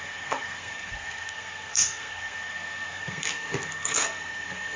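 Plastic K'nex pieces clicking together as a rod is pushed into snowflake connectors: a small click, a sharp snap about two seconds in, then a cluster of smaller clicks and taps near the end.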